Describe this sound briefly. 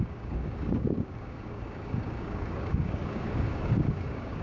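Street ambience: a steady low rumble with indistinct voices talking at a distance, too faint to make out words.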